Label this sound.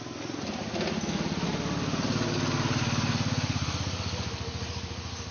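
vehicle engine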